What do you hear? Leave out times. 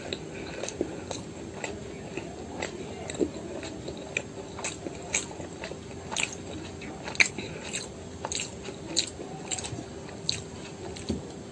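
Close-up eating sounds of a person chewing and biting gobhi paratha (stuffed flatbread) with curd: many short, irregular mouth clicks and smacks, over a steady faint hum.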